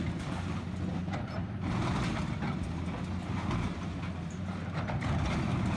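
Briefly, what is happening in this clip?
Heavy demolition machinery running steadily, with repeated crashes and clatter of building debris breaking and falling.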